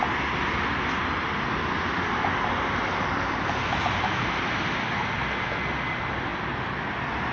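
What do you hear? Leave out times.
Steady city road traffic.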